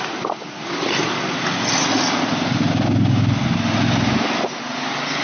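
Street traffic: a small diesel refuse truck rumbling past at low speed, loudest a little past halfway, after which the rumble cuts off abruptly.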